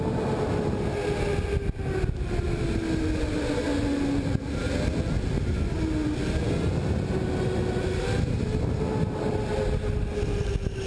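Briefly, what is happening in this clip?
Electric go-kart motor whining, its pitch rising and falling over and over as the kart speeds up and slows through the corners, over a steady low rumble.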